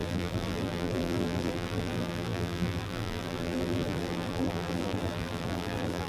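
Steady rain falling: an even, unbroken rush with a low rumble underneath.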